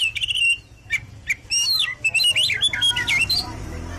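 Oriental magpie-robin singing a fast, varied run of loud whistled notes, with quick rising and falling slurs and short chattering phrases.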